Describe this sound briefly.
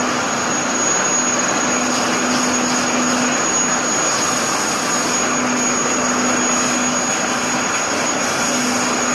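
250-bar high-pressure water jet blasting boiler tubes.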